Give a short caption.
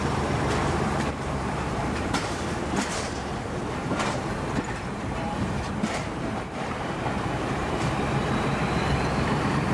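BR Class 14 diesel-hydraulic shunter D9521's Paxman Ventura engine running steadily while the train is under way, with the rumble of the wheels on the track.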